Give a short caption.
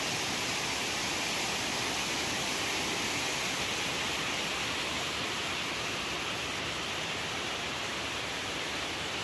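Waterfall cascading over rocks into a pool.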